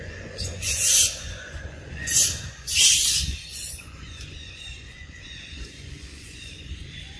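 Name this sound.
monkey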